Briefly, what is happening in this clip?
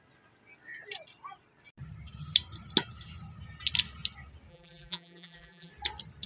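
Garlic being peeled with a small knife over a steel pot.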